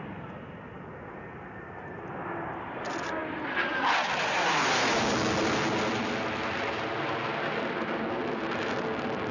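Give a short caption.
Blue Angels F/A-18 Hornet jet engines running during low passes.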